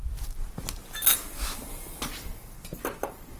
Sound effects > Other mechanisms, engines, machines
metal shop foley -234
bam, bang, bop, crackle, foley, metal, oneshot, perc, percussion, rustle, sound, strike, tink, tools